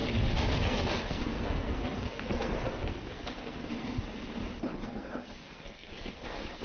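Mountain bike rolling along a dirt singletrack trail: tyre noise and a run of small knocks and rattles from the bike over the ground. It is loudest at first and eases off over the last few seconds as the bike slows.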